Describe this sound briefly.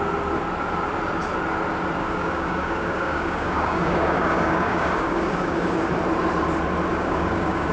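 A tram running along the track, heard from inside the car: a steady noise of wheels rolling on rails with a faint, even motor whine.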